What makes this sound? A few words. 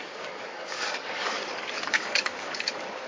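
playing cards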